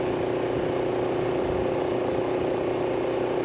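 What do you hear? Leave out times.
1972 Rupp Roadster minibike's Tecumseh single-cylinder engine running steadily at cruising speed, heard from on board.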